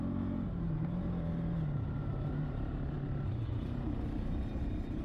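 ATV engine running while the quad is ridden at speed, its pitch holding fairly steady and easing slightly lower; the sound cuts off suddenly near the end.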